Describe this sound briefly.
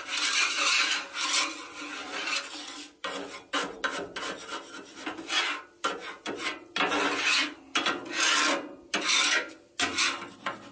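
Stainless steel griddle scraper dragged across a flat steel griddle top in repeated scraping strokes of uneven length, with short pauses between. It is clearing warm bacon grease off the griddle.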